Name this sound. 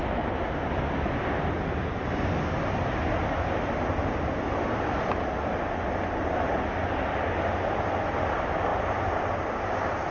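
jet airliner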